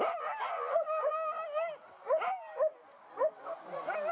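Hunting dogs yelping and barking on a boar chase, in quick repeated high cries that rise and fall, sometimes overlapping.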